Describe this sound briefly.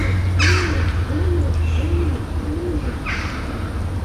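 A dove cooing.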